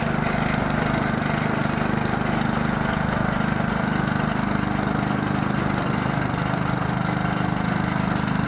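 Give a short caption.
Toyota forklift's engine running at a steady speed, heard close up from the machine itself, as the forklift reverses slowly out of a shipping container.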